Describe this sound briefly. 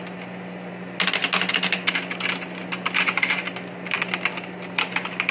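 Fast typing on a mechanical keyboard.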